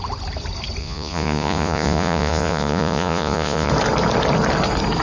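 Pot of beef and mushroom doenjang stew boiling: a dense, crackly bubbling that swells up about a second in and keeps going.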